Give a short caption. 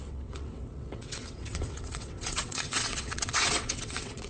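Foil wrapper of a 2021 Panini Donruss Optic baseball card pack being torn open and crinkled.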